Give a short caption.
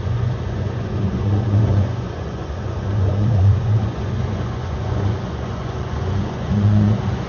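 Sherp amphibious off-road vehicles' diesel engines running under load and revving up and down.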